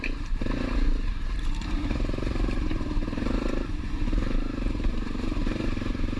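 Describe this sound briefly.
Honda CRF250L's single-cylinder four-stroke engine running at low trail speed, with scattered knocks and clatter as the bike crosses loose rocks.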